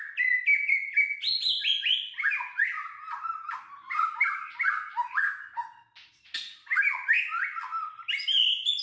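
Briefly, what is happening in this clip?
White-rumped shama (murai batu) singing a long run of varied whistled phrases and quick trills, with bursts of rapid clicking notes, broken by short pauses.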